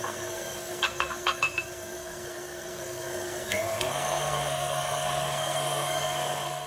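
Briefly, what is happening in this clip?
KitchenAid Artisan stand mixer motor running with its wire whisk beating eggs and sugar in a glass bowl, a steady whine.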